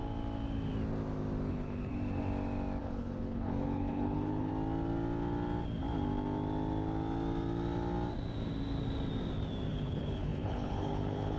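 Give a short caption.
Twin-cylinder sport motorcycle engine accelerating hard through the gears: the note climbs in pitch, dips briefly at each upshift, and climbs again, several times over.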